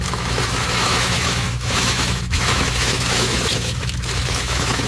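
Thin white tissue paper crinkling and rustling as it is handled and pulled open to unwrap a leather shoulder strap, with short lulls about one and a half seconds in.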